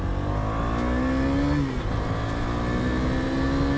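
KTM Duke 250's single-cylinder engine pulling hard under acceleration. Its pitch climbs, drops sharply at an upshift about one and a half seconds in, then climbs again in the next gear.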